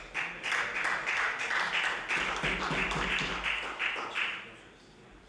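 Applause from the members of a legislative assembly as a resolution is carried: a dense, irregular patter of many claps and taps that dies away about four and a half seconds in.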